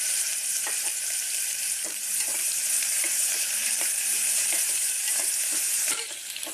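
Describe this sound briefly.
Sliced onion sizzling in hot oil in an aluminium pressure cooker, stirred with a metal spoon that scrapes and taps against the pot.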